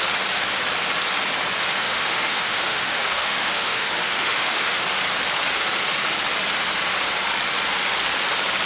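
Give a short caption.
Steady, even hiss of outdoor background noise with a faint low hum underneath and no distinct events.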